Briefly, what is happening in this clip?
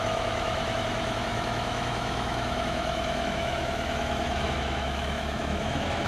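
Vermeer PD5R pile driver's engine running steadily.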